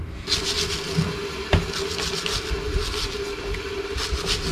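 Wire brush scrubbing the gear head of a Makita angle grinder in quick, repeated strokes, scraping off dried sand and concrete, with a steady hum underneath.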